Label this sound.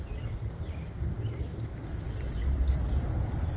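footsteps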